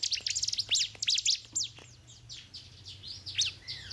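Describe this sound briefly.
Bar-winged prinia (ciblek) singing.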